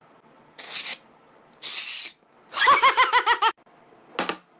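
A man laughing loudly in rapid, even ha-ha-ha pulses, in two bursts: one at the start and another about two and a half seconds in. Between them comes a short hissing burst, and there is a brief click near the end.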